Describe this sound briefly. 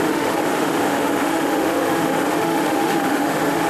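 Steady machine hum and hiss with a faint, high, held tone, unchanging throughout.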